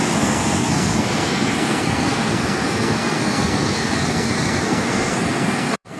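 Airport apron ambience: a steady, loud rushing noise with no clear engine tone. It cuts out abruptly for a split second near the end, then resumes.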